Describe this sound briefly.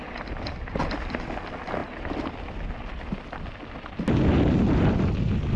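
Wind buffeting an action camera's microphone while cycling, with road rumble from the bike.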